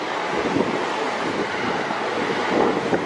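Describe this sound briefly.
JR West 225 series electric train passing through at speed: a steady rush of wheels on rail and moving air, with its slipstream buffeting the microphone.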